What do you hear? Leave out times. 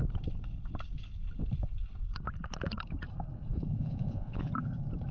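Underwater sound picked up through a camera's waterproof housing.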